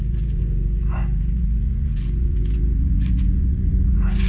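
Steady low drone of a lawnmower engine running outside. Over it come a few short scrapes and taps of hands and tools on clay and its wooden base, the loudest near the end.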